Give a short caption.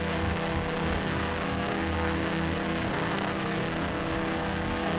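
Rotec Rally 2B ultralight's engine and propeller running loud and steady at constant power in flight, with air rushing past the microphone.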